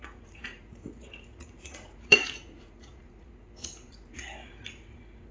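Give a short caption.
Metal chopsticks clicking and scraping on a metal pot lid used as a plate.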